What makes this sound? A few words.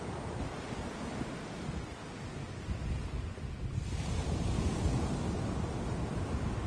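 ocean waves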